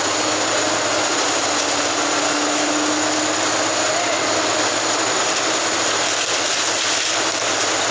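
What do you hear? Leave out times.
Liebherr tracked excavator running steadily under load as its arm tears into a building, with continuous crunching and clattering of falling masonry rubble mixed into the engine noise.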